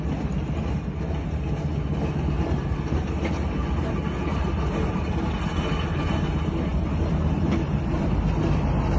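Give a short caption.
Burrell 4040 and Fowler 19205 steam engines running along a road, their steady rumble growing louder as they approach.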